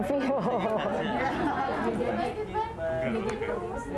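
Several people talking over one another: steady overlapping chatter of a seated group in a large room.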